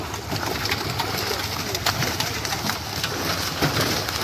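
Many fish splashing and flapping in shallow water crowded inside a drawn-in net, a dense, irregular patter of small splashes.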